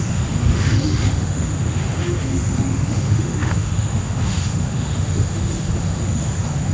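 Insects droning steadily at one high, even pitch, over a low background rumble, with a few faint short rustles or chirps.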